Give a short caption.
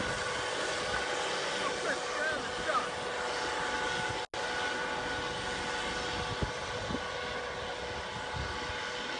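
A US Coast Guard MH-65 Dolphin helicopter's turbines and rotor run loudly as it lifts off and climbs away, a steady turbine whine over a noisy rotor rumble.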